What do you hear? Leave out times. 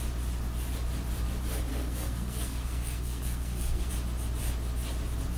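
Pencil scratching and rubbing on paper in light sketching strokes, with a few slightly louder strokes here and there, over a steady low hum.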